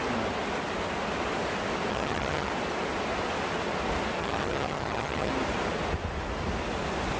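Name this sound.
rain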